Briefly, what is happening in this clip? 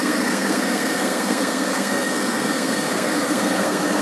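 Small DC electric motor running steadily, turning a ring of spinning foam-wheeled rollers: a continuous whir.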